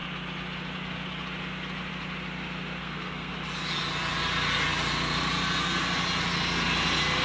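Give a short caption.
Lucas Mill portable sawmill's petrol engine running with its circular blade cutting through a log.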